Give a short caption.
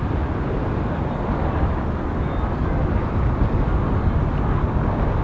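Steady low outdoor rumble, a constant noisy drone with no distinct events.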